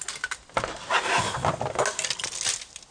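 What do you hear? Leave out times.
Flexible gold PEI spring-steel build plate being bent by hand under TPU 3D-printed shoes, giving irregular clicks, pops and crackly tearing sounds as the printed parts strain and peel against the sheet. The TPU is still stuck hard and does not come free.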